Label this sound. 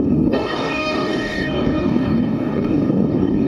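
train horn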